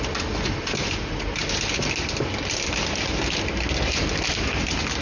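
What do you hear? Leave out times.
Protective plastic film being peeled off a metallic-finish amplifier front panel: a crackling, crinkling sound with many small clicks and taps.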